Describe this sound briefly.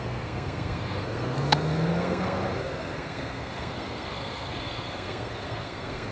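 Steady rush of a shallow river flowing over a riffle.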